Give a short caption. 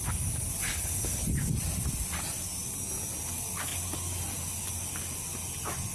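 Steady high insect drone.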